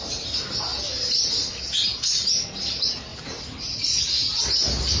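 Budgerigars chirping and chattering in quick short calls, with a metal spoon stirring plaster powder in a plastic bowl.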